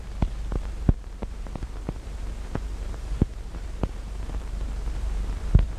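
Background noise of an old optical film soundtrack: a steady low hum with irregular clicks and pops, one or two a second, and a louder pop about five and a half seconds in.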